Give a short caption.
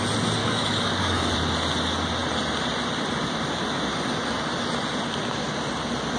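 Steady hiss of rain.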